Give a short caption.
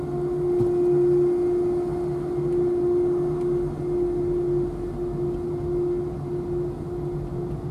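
Car engine and tyre noise as the car creeps up a steel ramp into a ferry's car deck.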